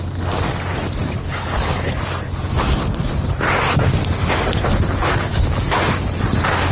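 Footsteps crunching on a shingle beach, about two steps a second, getting louder from about two and a half seconds in as the walker comes closer, over a steady low rumble.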